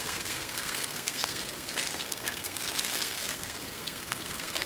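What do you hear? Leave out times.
Bare feet stepping slowly on grass strewn with dry leaves, the leaves crackling and rustling under each step.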